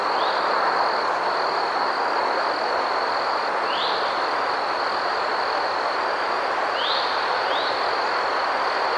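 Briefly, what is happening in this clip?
Steady rushing wind.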